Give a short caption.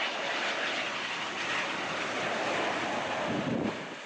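Boeing 777 twinjet on final approach passing close by.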